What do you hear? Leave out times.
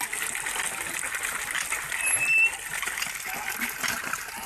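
Water running from a hand pump's spout into a plastic bucket, with small splashes and sloshing as raw chicken pieces are washed by hand in a basin of water.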